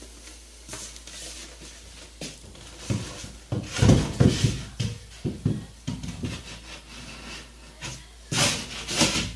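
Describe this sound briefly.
Wardrobe shelf board knocking and scraping against the wardrobe frame as it is fitted onto its shelf supports: irregular clusters of knocks.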